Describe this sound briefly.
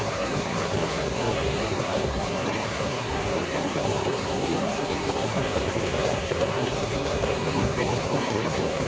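Heavy hail and rain pelting down, a loud steady noise.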